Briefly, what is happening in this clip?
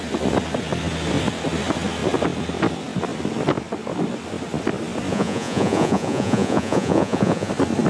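Road traffic with diesel trucks driving past, a steady engine and tyre noise with a rough, crackly texture.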